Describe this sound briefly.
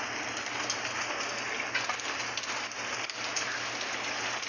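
Hail mixed with rain falling on paving stones and grass: a dense, steady patter with scattered sharper ticks.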